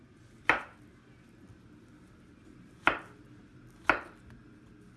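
Kitchen knife slicing through peeled plantain and knocking on a wooden cutting board: three sharp single chops, one under a second in, then two more about a second apart past the middle.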